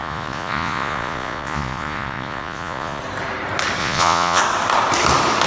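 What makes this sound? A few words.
table tennis ball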